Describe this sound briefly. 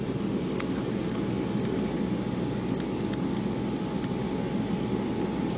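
Steady hiss of room tone with a faint high whine, broken by a few faint scattered ticks from a cellophane-wrapped sticker sheet being handled.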